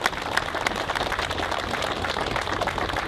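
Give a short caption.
A crowd applauding outdoors.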